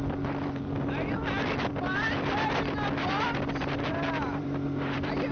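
Speedboat engine running under way at a steady, even drone, with wind and rushing water over it.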